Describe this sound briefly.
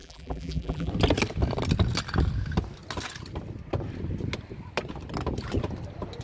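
Thick glaze ice cracking and snapping as an ice-coated car door is pulled open.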